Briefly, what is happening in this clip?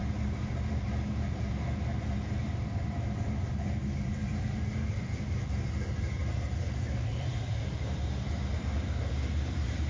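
Car engine idling steadily throughout.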